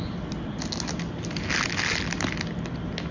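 A small plastic sachet crinkling as it is handled and snipped open with scissors, with scattered light clicks and a louder burst of crinkling about one and a half seconds in.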